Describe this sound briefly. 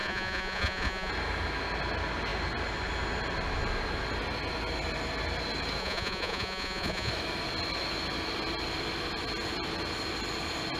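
Clausing Colchester Mascot 18 x 60 variable-speed gap-bed lathe running with no cut, its geared headstock and spindle drive giving a steady whir with a constant high whine.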